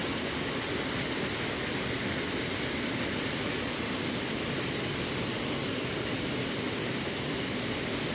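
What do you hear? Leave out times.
Wide waterfall pouring over a broad ledge onto a rock bed close by: a loud, steady rush of falling water with no change.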